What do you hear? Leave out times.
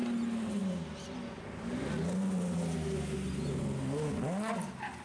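Chrysler Valiant VH Charger engine accelerating hard, its revs climbing and dropping again and again through gear changes, with some tyre squeal.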